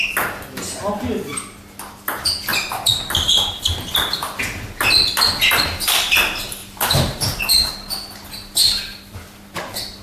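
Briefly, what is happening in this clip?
Table tennis rally: the celluloid ball ticking sharply off the table and the rubber-faced paddles in quick runs of hits, with short breaks between points.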